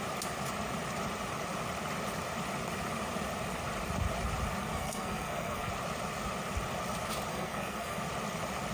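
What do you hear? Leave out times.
Steady rush of water flowing through a beaver dam being cleared at a culvert, with a few sharp clicks and knocks scattered through it.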